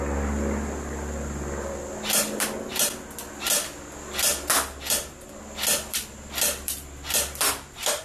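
Cyma CM.030 Glock G18C electric airsoft pistol firing single shots: about a dozen sharp cracks at uneven intervals of a third to two-thirds of a second, starting about two seconds in, with the battery nearly flat. A low hum fills the first two seconds.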